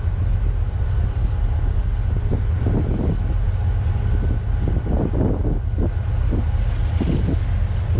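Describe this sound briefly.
BNSF manifest freight train passing close by: diesel locomotives rumbling past.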